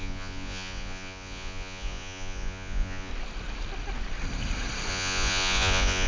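Small ocean waves washing over shoreline rocks. It grows louder about four and a half to five and a half seconds in as a wave breaks close by, with a single sharp knock just after.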